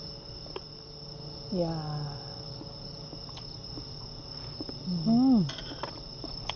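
Crickets trilling in a steady, unbroken high chorus, with a few light clicks and knocks over it.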